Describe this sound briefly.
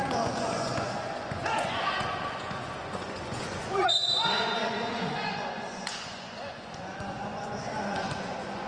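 Basketball game in a large hall: balls bouncing on the hard court and players' voices.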